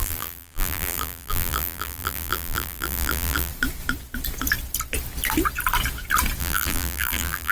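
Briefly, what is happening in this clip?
Red wine dripping off a metal spoon into a cup of wine.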